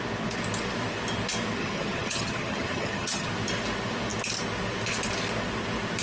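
Chopsticks clicking against asari clam shells and the metal pan as the clams are turned in simmering broth: about six sharp clicks spread out irregularly, the loudest a double click a little past the middle. A steady low hum sits under them.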